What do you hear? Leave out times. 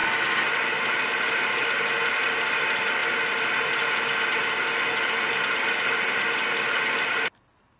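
Small belt sander running steadily.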